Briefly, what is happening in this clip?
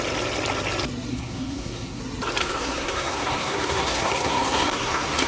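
A pot of beef haleem simmering and bubbling on the stove.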